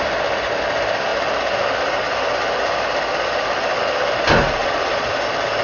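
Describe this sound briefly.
Cine film projector running with a steady mechanical clatter.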